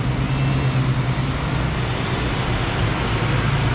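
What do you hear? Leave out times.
Heavy multi-axle military missile-launcher trucks driving slowly past close by, their engines running with a steady low hum over the hiss of tyres on the wet road.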